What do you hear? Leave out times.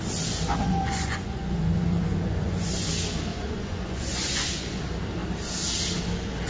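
A pen writing on notebook paper.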